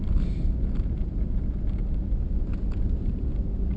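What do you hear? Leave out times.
Steady low rumble of engine and road noise inside the cab of a moving truck.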